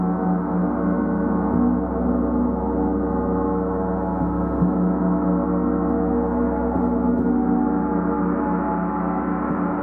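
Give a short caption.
Gongs played continuously: a dense, sustained wash of overlapping ringing tones.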